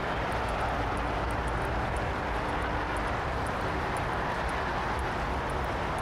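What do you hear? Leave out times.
Steady rumble of distant vehicles, swelling several times as something passes, with a faint humming tone during the louder swells.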